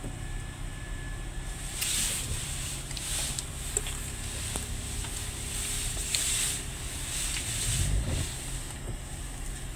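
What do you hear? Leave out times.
Inside an SUV's cabin while it reverses: a steady low engine and road rumble, with scattered short knocks and clicks.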